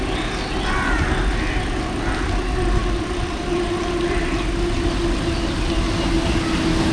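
Steady wind and road noise from riding a bicycle along a wet street, with a steady hum that grows stronger and drifts slightly lower in the second half, and a few short calls in the first two seconds.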